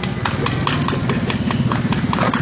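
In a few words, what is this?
small engine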